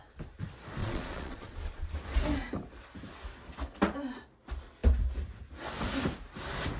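Handling noise as upholstered lounge-chair pieces and their cardboard box are moved about: several drawn-out bursts of rustling hiss and a few dull thumps.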